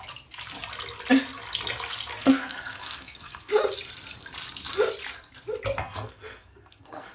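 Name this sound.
bath water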